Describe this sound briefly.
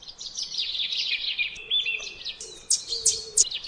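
Birds chirping and singing without a break, a dense chorus of quick high chirps and trills.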